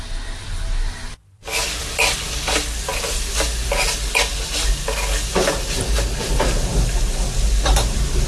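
A spatula stirring boiled black chickpeas in spiced masala in a metal kadai, with repeated scrapes and taps against the pan over a steady sizzle. The stirring starts about one and a half seconds in, after a brief drop-out.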